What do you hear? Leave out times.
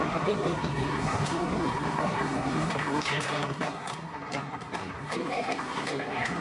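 Heavy metalworking machine running with a loud steady drone and rattle, broken by a few sharp clanks.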